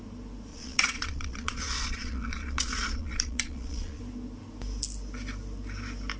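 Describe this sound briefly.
Plastic toy-kitchen pieces clicking and scraping as they are handled: a toy knife and plastic corn cob knocking against a plastic cutting board.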